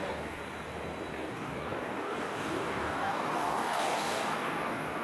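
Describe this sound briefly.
Twin-turboprop Dash 8's engines and propellers running as it rolls down the runway, heard through a steady rush of wind and surf.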